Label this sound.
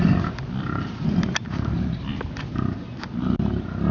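bison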